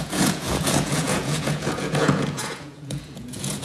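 Bread knife sawing through the firm crust of a freshly baked wheaten loaf on a wooden board: a crunch of quick back-and-forth strokes, with a short pause about three seconds in as the slice comes away before the next cut starts. The crisp crunch is the sign of a well-baked, crusty loaf.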